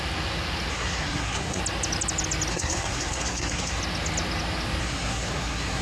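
Jordan spreader's steel wing blade scraping ballast along the track shoulder: a steady grinding rush of gravel over a low, steady machine hum. From about one to four seconds in, a flurry of sharp clicks and crackles as stones rattle against the blade.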